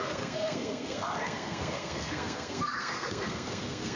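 Children's voices echoing in a large gym hall, with dull thuds of bodies landing on judo tatami mats as the children roll and fall.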